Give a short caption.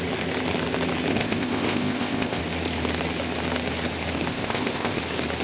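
Steady rain falling and pattering on surfaces.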